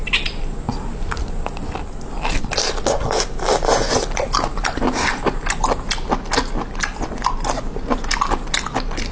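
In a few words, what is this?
chewing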